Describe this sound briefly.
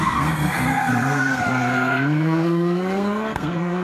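Rally car taking a tight hairpin: a ragged, scrabbling start with tyre squeal as it turns.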